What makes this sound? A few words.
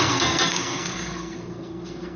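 stand mixer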